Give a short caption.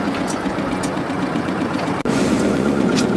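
Outboard motors running steadily at low speed, a continuous low hum. A high hiss comes and goes several times over it.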